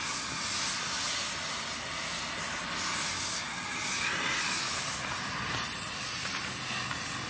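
Oxy-fuel gas torch flame hissing steadily as it heats a stack of steel knife blanks ahead of oil quenching.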